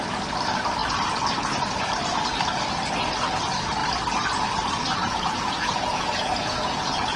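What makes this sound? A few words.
aquarium water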